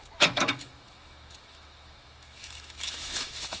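A single sharp click about half a second in as the battery cable makes contact on the rewired 12-volt system, then only a faint low hum and a soft hiss; the locked-up engine does not turn over.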